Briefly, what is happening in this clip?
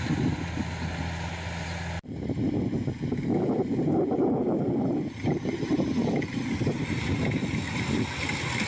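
Kubota DC-105X rice combine harvester running under load as it cuts and threshes, a steady diesel drone.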